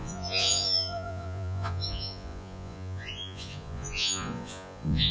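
Caged finch singing, a run of short bright chirping and twittering phrases, with a low thump about four and a half seconds in.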